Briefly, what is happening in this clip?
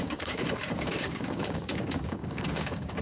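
Shopping cart rattling and clattering as it is pushed along the store floor.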